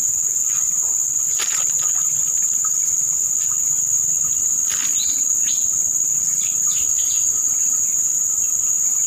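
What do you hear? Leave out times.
Steady, shrill drone of a chorus of insects, one unbroken high-pitched buzz.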